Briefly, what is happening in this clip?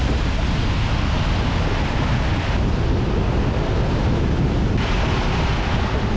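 Steady rush of tyre and wind noise from a car driving along railroad tracks inside a road tunnel, with wind buffeting the microphone.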